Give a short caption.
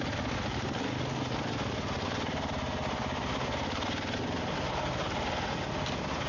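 2023 Husqvarna 701's single-cylinder engine running as the bike is ridden along a dirt trail, its pitch rising and falling with the throttle.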